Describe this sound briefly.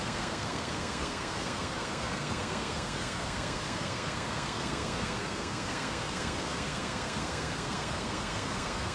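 River rapids rushing in a steady roar of whitewater pouring over rocks.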